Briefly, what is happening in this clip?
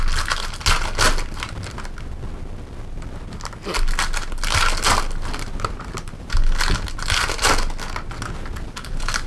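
Foil wrappers of Panini Prizm basketball packs crinkling and tearing as the packs are opened by hand, in irregular rustling bursts.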